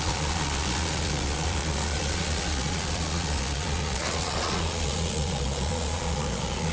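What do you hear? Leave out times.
Single-engine turboprop of a Cessna Grand Caravan running at low, idle-like power while the plane taxis, a steady even drone with a high hiss.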